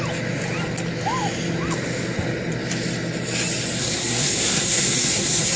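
A hose nozzle opens about halfway through and sprays onto the condenser coil of a rooftop RV air conditioner: a steady hiss of spray. A steady low hum runs underneath.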